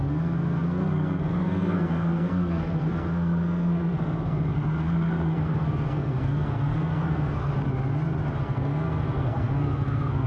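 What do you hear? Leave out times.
Snowmobile engine running steadily under way on a trail, its pitch drifting up and down a little with the throttle.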